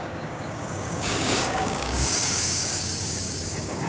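A hiss of escaping air or gas: a short burst about a second in, then a longer, louder hiss that starts with a dull thud and slowly fades.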